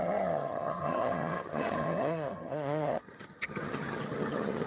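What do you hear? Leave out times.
Enduro dirt-bike engines revving hard as riders climb a steep trail, the revs rising and falling rapidly under the throttle.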